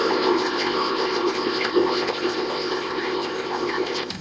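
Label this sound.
alarm clock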